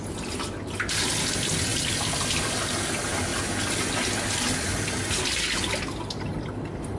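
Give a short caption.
Kitchen tap running into a stainless steel sink as cups are rinsed under it.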